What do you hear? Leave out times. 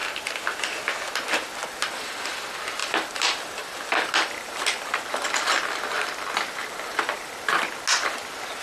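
Plastic chip bag crinkling and crackling in irregular clusters of small crackles as it is slowly handled.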